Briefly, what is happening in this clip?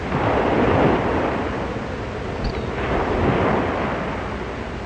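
Surf on a beach.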